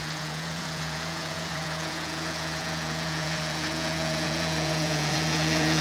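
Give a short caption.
Yamaha outboard motor on an inflatable boat running steadily, growing louder as the boat approaches through shallow water, over the rush of the river.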